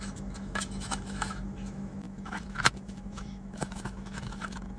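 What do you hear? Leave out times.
A 2.5-inch SSD's casing handled and pried apart by hand: small scattered clicks, taps and scrapes.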